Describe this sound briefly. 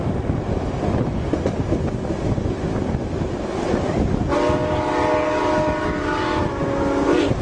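Passenger train running at speed, heard from an open car window: a steady rush of wheels on rail and wind.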